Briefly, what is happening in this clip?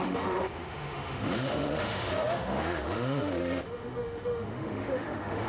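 Sidecar motocross outfits racing past on a dirt track, their engines revving hard and rising and falling in pitch as they accelerate out of and back off into corners, one outfit after another. The sound jumps abruptly several times where the shots change.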